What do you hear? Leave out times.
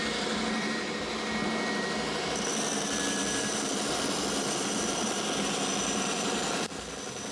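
Triton TSPST450 oscillating belt sander running, with a wooden guitar body pressed against the sanding belt.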